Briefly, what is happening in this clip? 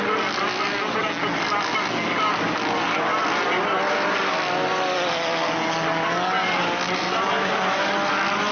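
Engines of several autocross race cars revving up and down together as they drive the dirt track, their pitch rising and falling continually.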